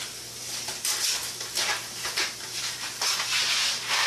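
A cardboard box of dry pasta being handled and opened, with irregular rustling and rattling, and a steadier rush of noise about four seconds in.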